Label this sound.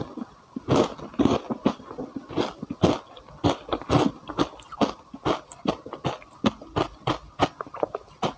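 ice scraping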